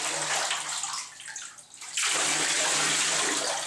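Water poured from a plastic bowl over a dog standing in a bathtub, splashing into the tub water. There are two pours with a short break between them about a second in, and the splashing thins out near the end.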